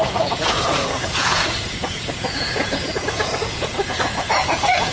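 Domestic chickens clucking, with a run of short clucks near the end.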